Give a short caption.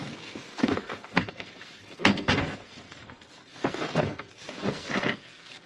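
A large cardboard box being pulled apart and a heavy plastic-wrapped tent bundle dragged out of it onto a pickup tailgate: cardboard scraping and plastic crinkling, broken by several sharp knocks and thumps.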